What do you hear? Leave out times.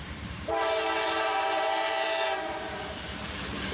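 CSX diesel freight locomotive sounding its multi-chime air horn as it passes close by: several long blasts and two short ones, over the rumble of the engine and the wheels on the rails.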